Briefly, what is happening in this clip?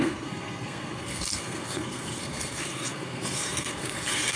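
Plastic cling film crinkling and tearing as a hand pushes through it into a bowl of risen bread dough, with soft squishing of the dough. Scattered sharp clicks and knocks sound over a steady hiss.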